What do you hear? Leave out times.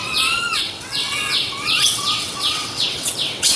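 Baby macaque crying: runs of short squealing calls that rise and fall in pitch, broken by harsher shrieks.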